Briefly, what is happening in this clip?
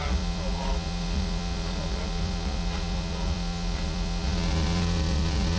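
Steady 60 Hz mains hum with a stack of overtones, ground-loop noise induced into the recording by running the camera from its AC adapter.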